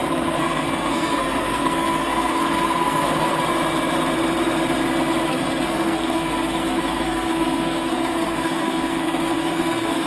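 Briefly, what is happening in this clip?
Standard Modern 1333 gear-head lathe spindle started in high range.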